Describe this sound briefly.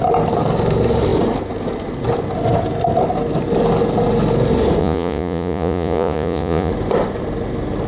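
Monsieur Cuisine Connect kitchen machine running its food-processor attachment at speed 5, the grating disc shredding carrots fed down the chute. A steady motor whir with irregular rattles and knocks.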